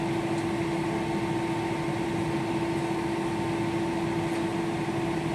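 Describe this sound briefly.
Steady cabin hum of an airliner holding on the ground with its engines idling and the air-conditioning running.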